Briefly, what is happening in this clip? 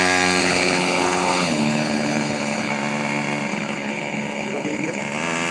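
Mini pocket bike's small engine running at high revs under throttle.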